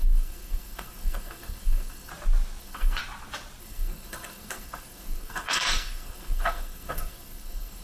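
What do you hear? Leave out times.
Handling noise from assembling a desktop CNC router's frame: irregular small clicks and knocks of metal parts as the linear bearing blocks and rods are fitted.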